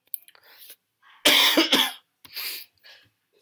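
A person coughing: a loud fit of a few quick coughs about halfway through, then a softer cough just after.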